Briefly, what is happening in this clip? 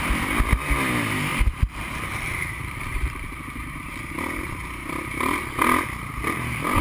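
Motocross bike engine heard up close from the bike itself, revving hard and easing off again and again so that its pitch keeps rising and falling. Its loudness dips briefly several times.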